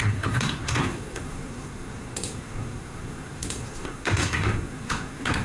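Keys clicking on a computer keyboard in two short bursts, one at the start and one about three and a half seconds in, with a single click between, as text is copied and pasted in a code editor.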